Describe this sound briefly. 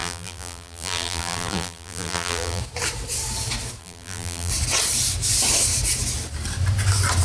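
Leaf-printed boiled-book paper pages being turned over and shuffled by hand: irregular rustles and soft flaps of stiff, dry paper.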